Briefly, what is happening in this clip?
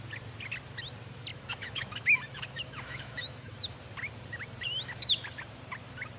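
Olive-winged bulbuls calling.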